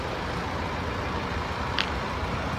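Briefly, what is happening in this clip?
Steady rumble of vehicle noise.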